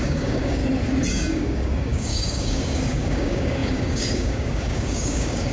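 Freight train cars rolling past with a steady low rumble, broken four times by short high-pitched bursts of wheel noise from the rails.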